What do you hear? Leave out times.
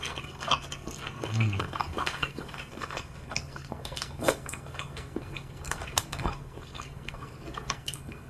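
Close-miked eating of steamed dumplings: wet chewing and smacking, with sharp little clicks from wooden chopsticks and a metal spoon.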